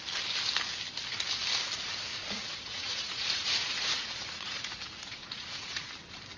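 Clear plastic oven roasting bag crinkling and rustling steadily as gloved hands gather and twist it shut around marinated chicken.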